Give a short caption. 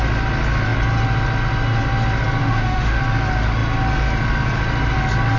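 New Holland TD85 tractor's turbo diesel engine running steadily under load, pulling a disc harrow through ploughed ground, heard from inside the cab. A deep engine drone carries a steady, slightly wavering turbo whine above it.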